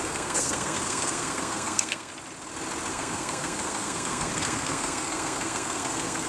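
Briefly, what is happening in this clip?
Engine of a 2015 Autocar Xpeditor side-load garbage truck idling steadily.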